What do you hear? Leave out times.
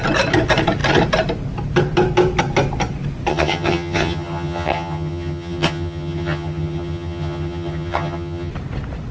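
Wire balloon whisk beating an egg mixture in a glass bowl.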